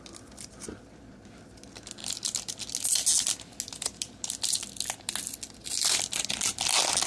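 A foil Pokémon booster pack crinkling and tearing as it is ripped open by hand. The crinkling starts about two seconds in and is loudest near the end.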